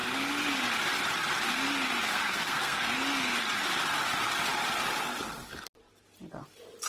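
Electric food processor running at full speed, its blade grinding graham crackers into crumbs; the motor cuts off suddenly about six seconds in, followed by a few light knocks.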